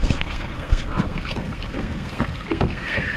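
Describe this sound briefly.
Water washing and lapping against a moving kayak on calm water, with wind on the microphone and irregular sharp knocks and taps scattered throughout.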